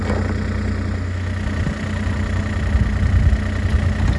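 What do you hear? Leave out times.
2005 mini excavator's diesel engine running warmed up, its belt no longer squealing now that the thermostat has opened. It idles quietly with a few light knocks.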